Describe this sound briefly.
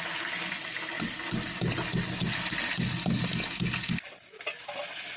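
Stone pestle (nora) rolled and rubbed over a shil grinding slab, grinding fresh aromatics into a wet paste: a steady rasping scrape with repeated clicks of stone on stone.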